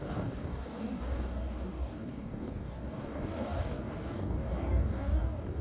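Lockheed L-100 Hercules cargo plane's four turboprop engines running steadily as it comes in low over the runway to land.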